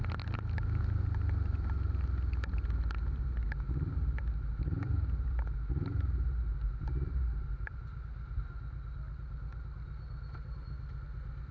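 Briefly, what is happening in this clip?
Suzuki GS500's air-cooled parallel-twin engine pulling through the gears, its pitch climbing and dropping back with each shift.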